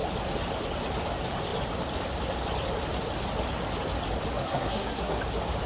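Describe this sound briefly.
A small stream flowing, a steady trickling rush of water.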